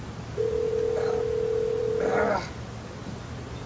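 A man's strained, high-pitched hum through closed lips, held steady for about two seconds and ending in a short breathy gasp, as he reacts to a swallow from a bottle of liquor.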